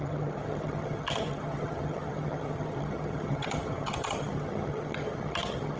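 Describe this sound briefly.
Typing on a computer keyboard: about nine irregular keystrokes spelling out a short file name.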